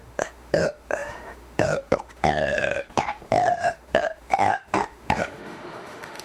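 A man burping in a rapid string of short, loud burps, roughly three a second, which stops a little under five and a half seconds in. A steady wash of noise like applause follows.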